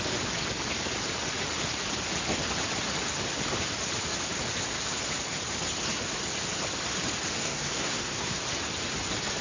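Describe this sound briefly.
Vevor Cut 50P air plasma cutter with an AG60 torch cutting through 1/2 inch steel flat bar at its maximum of about 51 amps on 220–240 volts and 70 PSI air: a steady, even hiss of the arc and air jet.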